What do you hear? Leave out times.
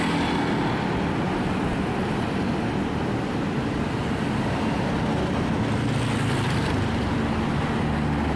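Street traffic noise.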